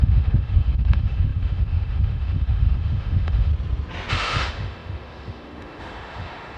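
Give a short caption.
Wind buffeting an outdoor launch-pad microphone as a low rumble, with three short hisses.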